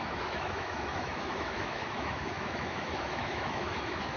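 Heavy rain falling steadily on a concrete driveway and shrubs: a dense, even hiss of rain.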